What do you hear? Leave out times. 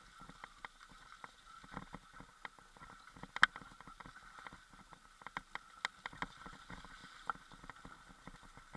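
Mountain bike riding down a rough, snowy dirt trail: irregular knocks and rattles of the bike jolting over ruts and roots, over a steady hiss, with a few sharper bangs along the way.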